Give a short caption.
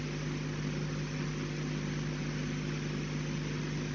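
Steady, unchanging hum made of several held low tones over a constant hiss, with no bird calls or other events.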